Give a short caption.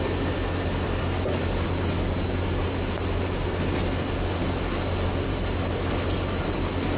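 Cable extrusion line running: a steady low machine hum with a thin high whine.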